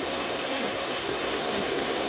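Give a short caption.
Two small electric hand mixers, a Miyako SM-625 and a Cosmos CM-1689, running together at high speed with their wire beaters spinning in the air, giving a steady motor whir.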